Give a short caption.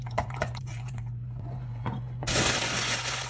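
Metal fork beating and clinking against a glass measuring cup in irregular runs of quick taps while eggs and melted chocolate are mixed, over a steady low hum.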